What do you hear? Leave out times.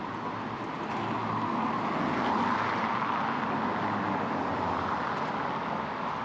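Street traffic: motor vehicles running by.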